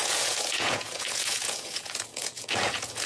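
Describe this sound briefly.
Blocks of fresh gym chalk being crushed and squeezed by hand, played back sped up. The result is a dense, unbroken run of crisp crackling and crunching with a few short pauses.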